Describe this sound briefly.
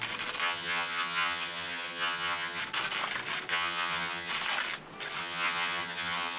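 Manual coffee grinder with a wooden body and steel crank grinding coffee beans.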